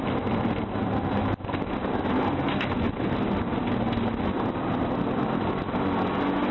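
Car engine heard from inside the cabin, running hard under full load on a competition hillclimb run. There is a short dip about one and a half seconds in, and a sudden brief cut near the end.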